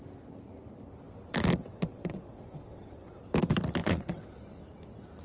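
Short clusters of knocks and clicks from hand tools being handled and put down: one sharp knock about one and a half seconds in, and a quicker run of knocks and clicks around three and a half to four seconds.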